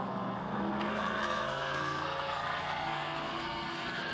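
Heavy truck's engine and road noise at highway speed, heard from inside the cab. About a second in, several pitched tones join in, some sliding slowly in pitch.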